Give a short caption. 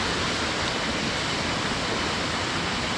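Waterfall water rushing, a steady, unbroken hiss of falling and splashing water.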